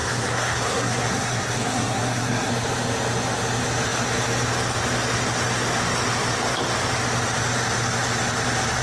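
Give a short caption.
Steady whir of a small fan moving air through a foil-wrapped 3-inch dryer duct.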